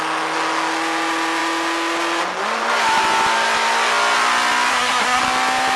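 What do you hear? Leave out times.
Peugeot 106 GTI's 1.6-litre 16-valve four-cylinder on Jenvey individual throttle bodies, heard from inside the cabin, driven hard on track. Its pitch climbs in long steady pulls, broken several times by gear changes where the note drops or jumps and dips briefly before climbing again.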